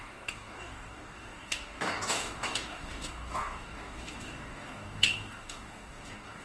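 Eating sounds: fingers picking through saucy duck adobo and rice on a plate, with soft scrapes and scattered light clicks against the plate, and a sharper click about five seconds in.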